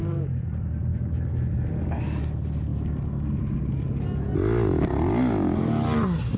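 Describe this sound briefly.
Honda CRF450R dirt bike's single-cylinder four-stroke engine revving up and down as it is ridden through sand, the pitch dropping and climbing with throttle and shifts.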